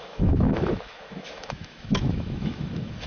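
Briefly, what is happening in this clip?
Strong wind buffeting the microphone in uneven gusts, with a few brief clicks.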